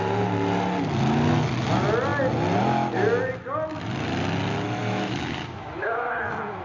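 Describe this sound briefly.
Several demolition derby cars' engines revving hard over and over, their pitch rising and falling as the drivers spin their wheels in the mud and ram one another.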